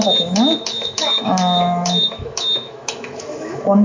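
Control-panel beeps from a V-Guard VIC 10 induction cooktop as its Down button is pressed again and again, stepping the setting down. The short high beeps come about three a second and stop about three seconds in.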